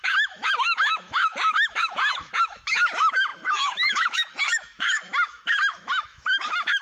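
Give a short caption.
Several dogs barking frantically and without pause, fast overlapping barks.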